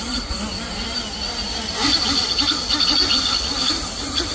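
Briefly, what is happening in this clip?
GEPRC EF10 10-inch FPV quadcopter hovering: its motors and propellers make a steady buzzing hum that wavers up and down in pitch. The quad is hovering unsteadily and vibrating heavily even without a load, which the pilots suspect may be a sticking motor bearing.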